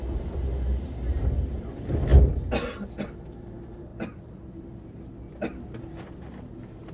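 Inside a stopped Keio 9000 series electric train car: a low rumble, then the doors shutting with a thud and a short hiss about two and a half seconds in, followed by a few scattered clicks over a steady low hum.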